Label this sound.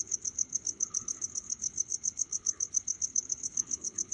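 cricket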